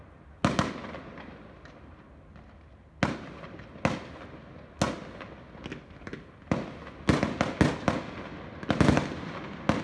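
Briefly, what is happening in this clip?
Aerial firework shells bursting.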